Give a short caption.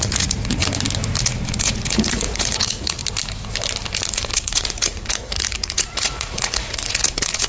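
Crinkly foil-lined plastic candy wrapper crackling as fingers squeeze and turn the sealed pack, a dense run of small irregular crinkles.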